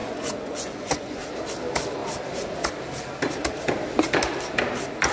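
Cleaver-style knife striking a wooden cutting board in irregular knocks, roughly two a second, as a large fish is cut up, over a steady background murmur.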